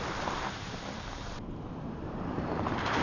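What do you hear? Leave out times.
Off-road 4x4 vehicles driving on dirt tracks: engine note rising and falling under a loud rush of tyre and wind noise, in several short clips cut together with abrupt changes.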